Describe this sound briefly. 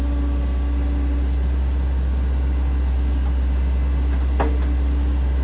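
Digger's diesel engine running steadily and loud, close to the microphone.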